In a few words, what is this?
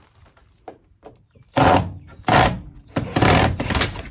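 cordless drill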